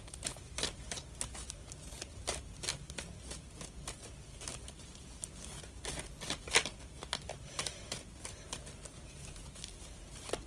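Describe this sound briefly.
Tarot cards being shuffled by hand.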